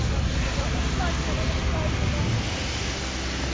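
Fire extinguisher discharging in a steady hiss onto flames in a fire tray, with a low rumble underneath.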